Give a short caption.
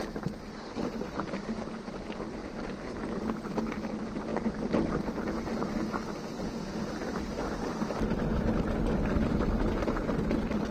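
Mountain bike tyres rolling over a rough, gravelly trail, with a steady crunching rush full of small knocks and rattles from the bike.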